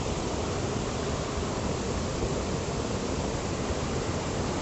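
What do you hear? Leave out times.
Seasonal waterfall pouring over rocks into a pool: a steady rush of falling water.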